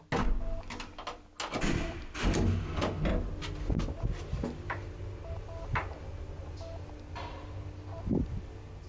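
Old 1963 Kone traction elevator setting off: a burst of clanks and clicks as the door shuts and the controls engage, then a steady low hum as the car travels. Occasional clicks sound over the hum, with a louder knock shortly before the end.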